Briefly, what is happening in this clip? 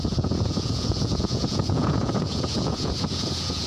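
Engine of an open vehicle running steadily under way, a low rapid pulsing rumble, with wind buffeting the microphone.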